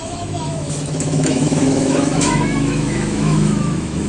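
A motor vehicle engine running and growing louder, with indistinct voices in the background.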